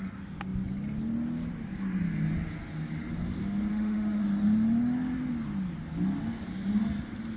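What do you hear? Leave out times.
Car engine revving up and down over and over.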